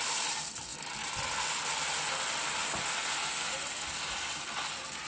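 Dry elbow macaroni pouring steadily out of a cardboard box into a pan of chili.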